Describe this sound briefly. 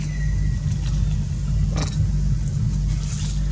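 A steady low mechanical hum, like an engine idling nearby, with scattered light clicks and faint distant voices over it.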